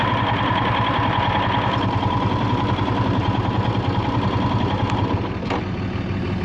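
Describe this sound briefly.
Royal Enfield Himalayan's single-cylinder engine running under way, with tyre and wind noise on a wet road.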